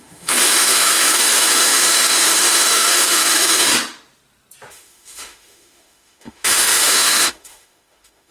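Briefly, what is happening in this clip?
Cordless drill boring into tile.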